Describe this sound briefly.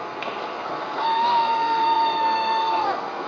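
Shallow river water rushing and splashing through a small rapid.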